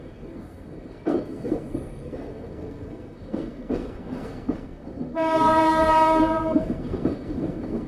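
Sri Lanka Railways Class S9 diesel multiple unit running along, its wheels clattering over rail joints and points. About five and a half seconds in, a train horn sounds one steady-pitched blast of about a second and a half.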